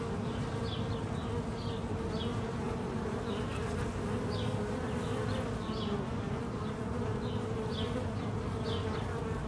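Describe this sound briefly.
Honeybees buzzing at the hive entrance as foragers land and take off: a steady, even hum. Short high chirps come and go over it.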